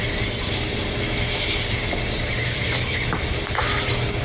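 Steady, faint hiss of background noise, with two faint clicks a little after three seconds in.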